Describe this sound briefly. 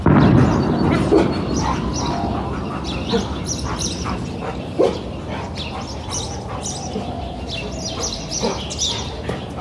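A dog barking now and then: a few separate short barks.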